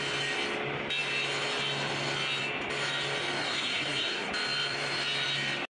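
Table saw running and cutting through a laminated board: a loud, steady sawing noise over a constant motor hum. It cuts off abruptly about five and a half seconds in.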